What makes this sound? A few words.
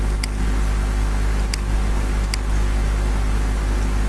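mouse click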